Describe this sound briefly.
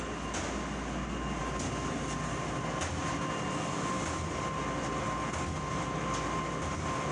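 Commercial laundromat tumble dryer running loudly.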